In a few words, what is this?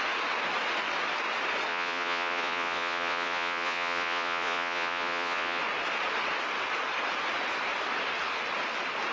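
applause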